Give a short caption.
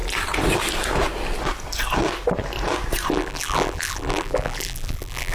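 Close-miked biting and chewing of crushed matcha ice: continuous, irregular crunching as the ice chunks break between the teeth.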